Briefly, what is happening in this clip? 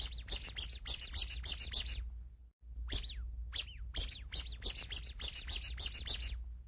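Northern cardinal singing.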